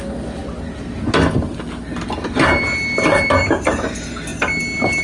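Electric range's oven timer beeping as its countdown runs out: two long steady beeps of about a second each, a second or so apart. A sharp knock comes about one and a half seconds in, the loudest sound here, and another knock and some clatter come as the first beep starts.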